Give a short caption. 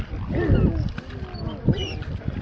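A mute swan being caught and lifted by hand: a few heavy wing-beat thumps.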